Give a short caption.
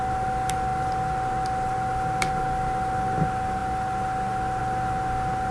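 Steady electrical hum and hiss with one constant whine, and a few faint, sharp clicks scattered at uneven intervals.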